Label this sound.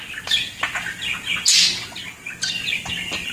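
budgie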